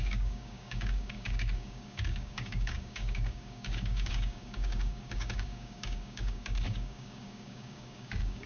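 Typing on a computer keyboard: an irregular run of keystrokes, with a short lull about seven and a half seconds in.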